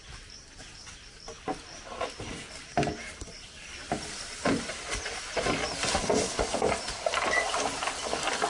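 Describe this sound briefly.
Long green bamboo poles being handled and dragged through grass.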